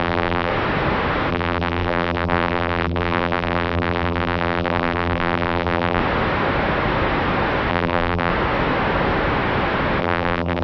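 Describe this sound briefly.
Steady rush of wind and propeller noise on a microphone riding aboard an electric E-flite F4U Corsair RC plane in flight. A faint, steady tone from the spinning electric motor and prop sits under the rush.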